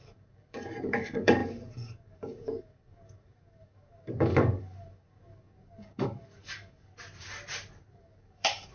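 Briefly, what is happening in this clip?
A spatula scraping and knocking against a cooking pan as the chicken legs are stirred, just after plenty of water has been added to the masala. The scrapes and knocks come irregularly, with a few louder strokes.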